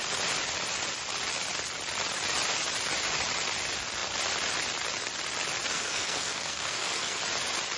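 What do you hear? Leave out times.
Steady rain pelting the thin fabric of a trekking-pole tent, heard from inside the tent.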